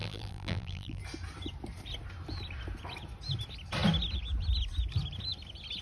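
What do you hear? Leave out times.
A flock of young blue-breasted quail peeping softly in high, short calls, with light taps and rustles from pecking and scratching in wood-shaving bedding.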